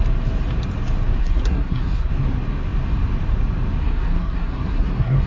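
Steady low rumble of a Volkswagen Passat's engine and tyres, heard from inside the cabin as the car is driven slowly and steered through a tight parking manoeuvre.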